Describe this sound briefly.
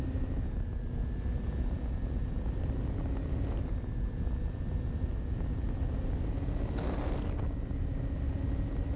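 Twin electric motors and propellers of a MyTwinDream FPV plane in flight, droning steadily over heavy wind rush on the onboard microphone.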